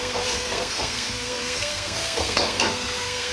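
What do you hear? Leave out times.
Ground pork and vegetables sizzling hard in a wok over a high gas flame as they are stir-fried with a metal ladle. The ladle knocks and scrapes against the wok several times over the steady hiss of the frying.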